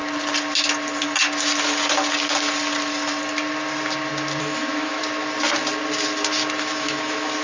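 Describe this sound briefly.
Black denim jeans and string being handled and tied by hand on a plastic-covered table: scattered rustles and light clicks over a faint steady hum.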